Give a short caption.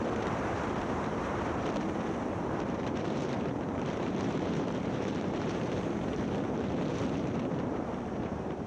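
Snowmobile engine running steadily at a standstill.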